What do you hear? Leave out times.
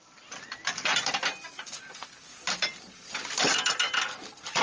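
Steel hand-lever earth-brick press being worked.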